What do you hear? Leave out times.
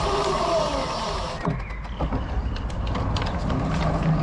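Bicycle riding noise: a steady low rumble from the tyres on tarmac with scattered rattles and clicks.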